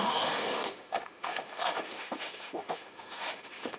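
Sliding paper trimmer cutting a sheet of paper: a steady hiss for just under a second as the blade runs along the rail, ending in a click. It is followed by faint rustles and taps as the paper is handled.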